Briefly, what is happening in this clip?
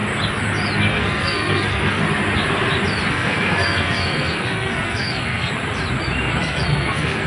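Small birds chirping over and over in quick, short calls, over a steady rumble of street traffic.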